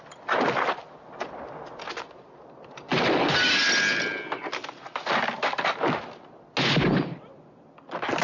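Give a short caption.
Gunfire and impacts.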